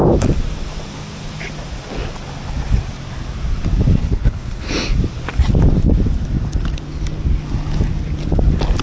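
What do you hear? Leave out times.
Wind rumbling on the microphone of a body-worn action camera, with irregular bumps, rubbing and knocks as a climber's body, clothing and hands move against tree bark while climbing down a trunk.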